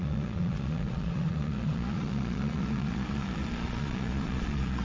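Cabin noise inside a Boeing 717 taxiing at low thrust: a steady low rumble from its rear-mounted turbofans and rolling gear, with no rise in engine power.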